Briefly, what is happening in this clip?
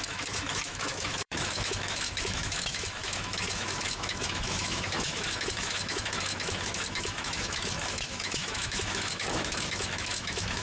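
Massey-Harris 3 HP Type 2 single-cylinder throttle-governed gasoline engine running steadily, firing every cycle, with a low hum and a constant clatter of clicks from its valve gear.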